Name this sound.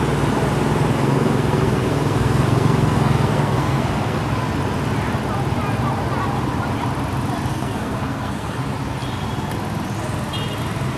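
background rumble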